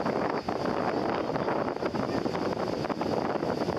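Wind buffeting the microphone over the steady noise of surf breaking on a sandy beach.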